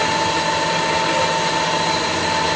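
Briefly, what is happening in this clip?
775 DC hobby motor spindle running at 16 volts with a steady whine, a 2.5 mm cobalt drill cutting dry into cast iron under hand feed.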